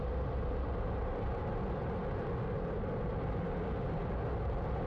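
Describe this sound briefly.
RFA One rocket's first-stage engines firing in a static fire on the test stand, heard from about two kilometres away.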